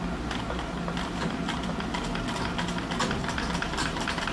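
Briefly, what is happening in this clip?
Domestic straight-stitch sewing machine stitching fabric.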